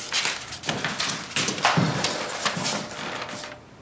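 Paper rustling and crackling in irregular bursts as a telegram form is handled, stopping about three and a half seconds in.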